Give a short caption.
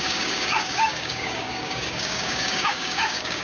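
A dog barking in short, high barks.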